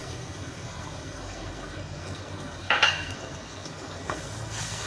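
Tomato paste and ginger-garlic paste sizzling in hot oil in a pan while a ladle stirs it, with one brief, sharper scrape about three seconds in.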